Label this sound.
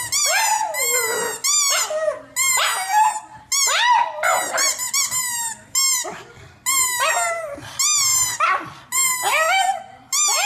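dog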